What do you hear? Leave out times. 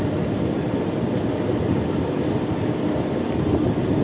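Mumbai suburban EMU local train running at speed, heard from its open doorway: a steady rumble of wheels on rail with clickety-clack from the rail joints.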